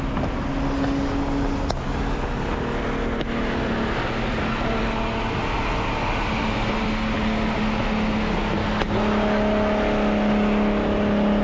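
Car engine drone with road and tyre noise, heard from inside a car at highway speed; the engine note holds steady and steps up a little about halfway through. The sound cuts out for an instant near the end.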